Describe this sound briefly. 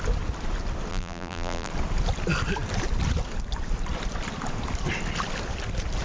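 Wind buffeting the microphone, a heavy low rumble, with sea water lapping and splashing around a small outrigger fishing boat and scattered small knocks and splashes.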